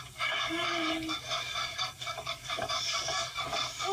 Sound effects > Human sounds and actions
Hotel fuck
staying in a hotel listening to a hot fuck in the room next to me